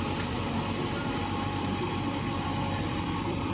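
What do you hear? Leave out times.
JCB 3DX backhoe loader's diesel engine running steadily while the backhoe arm digs gravel.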